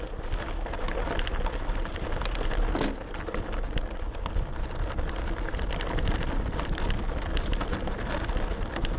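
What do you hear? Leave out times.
Mountain bike rolling over a loose gravel track, heard from a front-mounted camera: a steady crackling rumble of tyres on stones and the bike rattling over the rough surface, with scattered sharp knocks over bumps.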